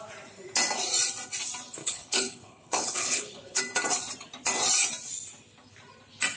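Steel spatula scraping and clinking against a pan and a steel plate as fried red chillies, garlic and coriander for a chutney are scooped out, a quick run of strokes and then a single clink near the end.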